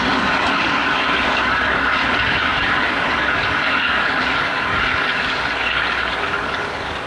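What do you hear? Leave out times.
Two Amtrak GE Genesis diesel locomotives running light past close by, engines and wheels on the rails.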